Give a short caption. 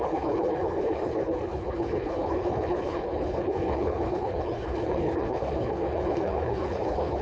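Passenger coach of a Chu-Kuang express train running on the rails, heard from the rear car: a steady wheel-on-rail rumble with clickety-clack.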